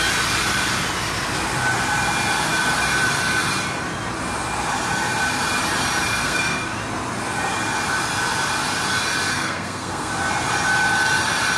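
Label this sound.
machinery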